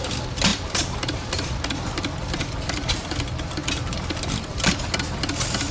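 Milwaukee Machine Works sideshaft hit-and-miss engine running with a steady low chugging. Sharp pops come at uneven intervals, three in the first second and another about five seconds in: the engine firing only now and then as it hits and misses.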